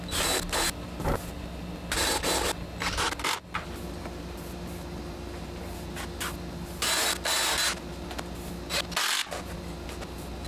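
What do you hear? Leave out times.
Cordless DeWalt 20V drill/driver running in about eight short bursts, driving screws into wooden framing boards, over a steady low hum. The background changes abruptly a few times.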